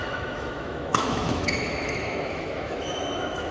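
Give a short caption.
Badminton rally in a large, echoing sports hall: sharp cracks of rackets striking the shuttlecock, with short high squeaks of shoes on the court floor between hits.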